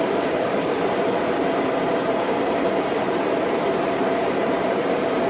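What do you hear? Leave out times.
Steady mechanical whirring with a constant hum and no separate events, typical of a home-movie film projector running while silent 8mm film is played.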